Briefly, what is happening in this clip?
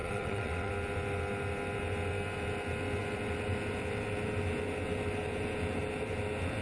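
Honda CBR1000RR's inline-four engine at high revs, running flat out near top speed in top gear: a steady, loud engine note whose pitch creeps slightly upward, over heavy wind rush on the bike-mounted microphone.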